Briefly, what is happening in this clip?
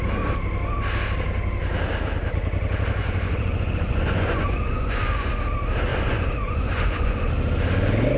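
Big adventure motorcycle's engine running under way on a muddy dirt trail.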